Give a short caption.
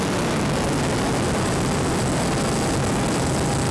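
Turnigy Park 250 2200 kV brushless motor driving a 5 x 4.3 propeller on a Turnigy Bonsai flying wing, a steady buzzing whine picked up by a camera on the airframe, over a rush of air.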